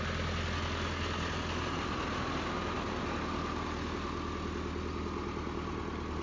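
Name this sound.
tractor engine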